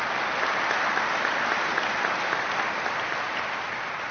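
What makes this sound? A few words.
audience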